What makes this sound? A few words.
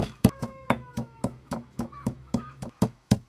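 mortar and pestle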